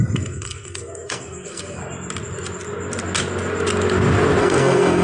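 Metal clicks and clinks from a motorcycle clutch housing and its parts being handled by hand: a few sharp single clicks, the sharpest about three seconds in. Near the end a rising rush of noise swells up and eases off.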